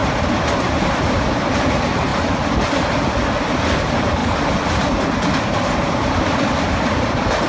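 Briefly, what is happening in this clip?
Indian Railways passenger coach running at speed, heard from inside: a steady rumble of wheels on rail with scattered clickety-clack over the joints.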